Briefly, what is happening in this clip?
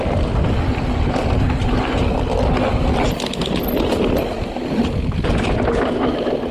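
Mountain bike riding down a dirt singletrack: tyres rolling over dirt and roots, with frequent rattles and knocks from the bike and wind buffeting the camera's microphone.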